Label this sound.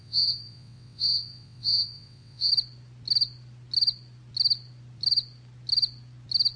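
cricket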